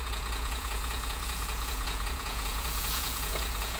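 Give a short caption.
Diesel engines of a Doosan 140 excavator and a dump truck running steadily while rock is loaded into the truck bed.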